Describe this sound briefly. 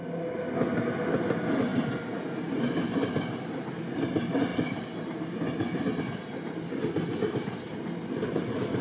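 A train passing close by.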